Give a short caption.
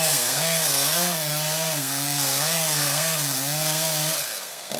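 Gas chainsaw cutting through a felled tree trunk, its engine pitch wavering under load.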